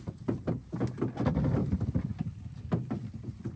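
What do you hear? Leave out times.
Peaches tumbling and knocking on a wooden sorting table as a bucket is tipped out and the fruit is sorted by hand: an irregular run of thuds and clatter.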